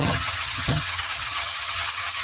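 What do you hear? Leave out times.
Fried rice sizzling in a nonstick wok over a gas burner: a steady hiss, with a few knocks and scrapes as a spatula stirs it against the pan.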